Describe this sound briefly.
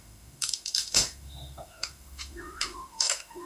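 Hard plastic KreO Transformers construction-toy parts clicking and tapping as the combiner figures are handled and snapped together. The clicks are irregular.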